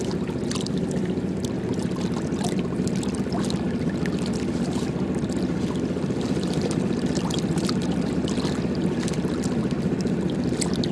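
A steady low drone with water lapping at the river's edge, and scattered faint clicks and rustles from a woven plastic sack being handled.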